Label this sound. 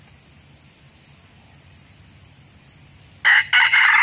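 junglefowl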